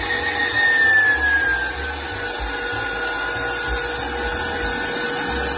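Electric stand mixer running at speed, its wire whisk beating egg whites and sugar into meringue in a stainless steel bowl: a steady motor whine over the whir of the whisk, dropping slightly in pitch about one and a half seconds in.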